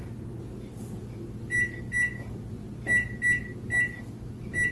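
Samsung electric range's touch-pad control panel beeping as its keys are pressed to set the clock: about seven short, high beeps at uneven intervals, some in quick pairs.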